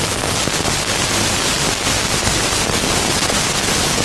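Steady hiss of an old film soundtrack between lines, with a few faint clicks, two of them a little louder, about two thirds of a second and three seconds in.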